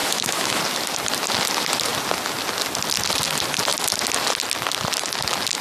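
Wind-driven snow striking close to the microphone during a snow shower: a dense, irregular crackle of small ticks, thickest about two and a half to four and a half seconds in, over a steady hiss of wind.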